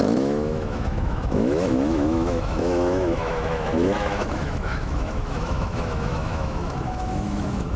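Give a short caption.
Dirt bike engines running on a trail ride, revving up and falling back again and again with throttle and gear changes.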